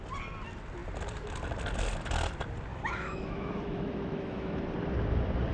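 Electric scooter being ridden along a road: a constant low rumble of wind and tyres, with a steady motor whine setting in about two and a half seconds in. A few short squeaks sound, and one sharp knock comes about two seconds in.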